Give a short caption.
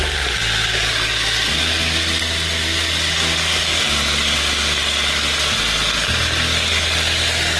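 Chopped peppers, onion, tomato and garlic sizzling in hot oil in a pot: a steady frying hiss.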